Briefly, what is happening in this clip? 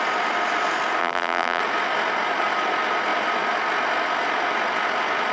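Metal lathe: sharp metal clicks and knocks while the steel bar is fitted in the jaw chuck and the tailstock centre brought up.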